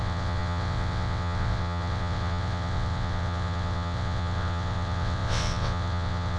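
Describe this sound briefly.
Engine of the construction lifting machinery running steadily at a constant speed, a low even hum.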